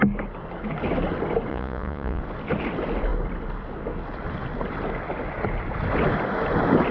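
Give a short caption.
Kayak paddle strokes in sea water: the blades dip and splash and water sloshes around the boat, with wind buffeting the microphone.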